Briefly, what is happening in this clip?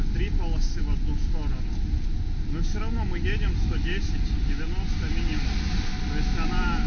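Steady road and engine rumble inside the cab of a Pilote G740 motorhome cruising on a motorway, with indistinct voices talking over it.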